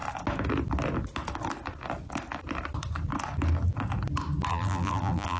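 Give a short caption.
Close-up biting and chewing of a large bar of Snezhok chalk coated in Rozovaya Uzbechka clay paste: dense, steady crunching and crackling as the chalk breaks between the teeth, mixed with wet, pasty chewing.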